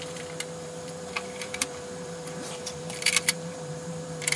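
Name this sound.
metal parts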